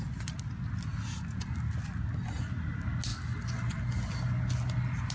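Small open fire of dry twigs crackling faintly, with scattered pops and snaps as sticks are pushed into it. One sharp snap stands out a little past halfway, and a smaller one comes later, over a low steady background rumble.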